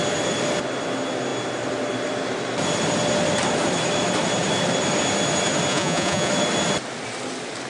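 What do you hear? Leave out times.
Steady factory machinery noise.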